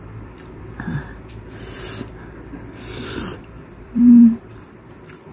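Close-up eating sounds from a woman eating grilled fish with her fingers: a few short breathy sounds at the mouth. About four seconds in comes a short, loud, steady hummed tone.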